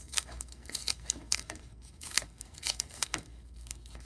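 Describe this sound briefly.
Blue masking tape being peeled off faux-leather straps in short, irregular rips, with crinkling as the loose tape is handled. The tape sticks to itself more than to the strap.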